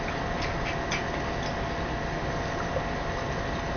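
Steady background room noise, an even hiss with a faint steady hum, and a few faint light clicks.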